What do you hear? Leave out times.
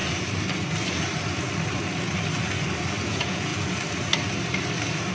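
Vegetables stir-frying in a wok with a steady sizzle and hiss, while a wooden spatula stirs and scrapes through them. A few sharp knocks of the spatula against the pan.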